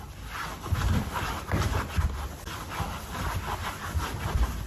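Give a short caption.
Sticker paper being cut and handled on a wooden floor close to the microphone.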